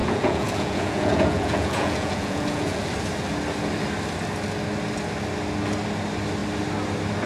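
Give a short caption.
Demolition excavator's engine and hydraulics running steadily as its hydraulic jaw crushes the concrete of the building.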